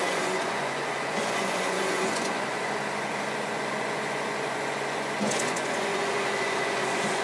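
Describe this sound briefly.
Flatbed tow truck's engine running steadily with its hydraulics working as the bed tilts and slides back.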